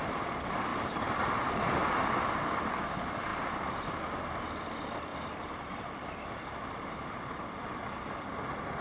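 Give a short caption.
Car driving, heard from inside the cabin through a dashcam microphone.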